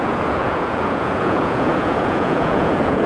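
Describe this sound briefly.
Steady rush of wind and ocean surf, with wind buffeting the microphone.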